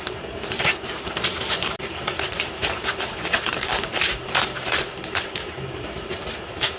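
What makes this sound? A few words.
plastic packaging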